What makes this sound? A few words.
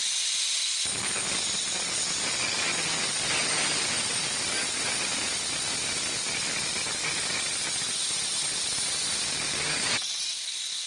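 wood shaping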